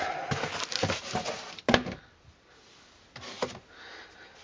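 Cloth and cardboard rustling and rubbing as a drawstring cloth bag is handled out of its box. A sharp knock about two seconds in, then a few brief, quieter scrapes.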